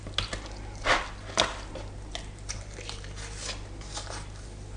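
Raw squid being peeled by hand: short wet squelches and sticky pops as the wings and skin are pulled away from the slippery body, the loudest two about a second and one and a half seconds in.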